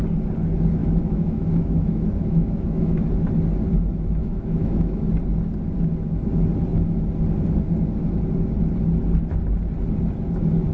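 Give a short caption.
Cabin sound of a Boeing 737-900ER rolling on the ground: the steady hum of its CFM56-7B turbofans at low thrust over a low rumble from the wheels and airframe.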